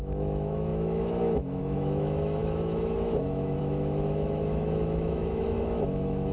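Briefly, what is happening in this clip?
Mercedes-AMG GT R's twin-turbo V8 heard from inside the cabin under hard acceleration on track, its pitch climbing and dropping back suddenly at each gear change, several times over, with steadier stretches between.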